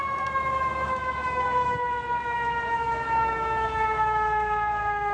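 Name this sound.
siren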